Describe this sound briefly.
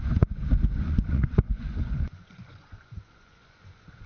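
A canoe running river rapids: rushing whitewater and a gusty rumble on the microphone, with frequent sharp knocks and splashes against the hull.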